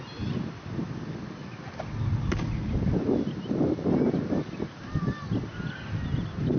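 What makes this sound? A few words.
baseball mitt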